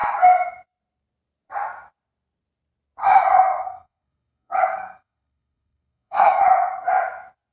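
A dog barking repeatedly: about six barks, a second or so apart, the last two close together.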